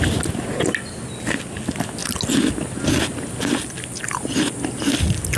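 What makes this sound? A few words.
chewing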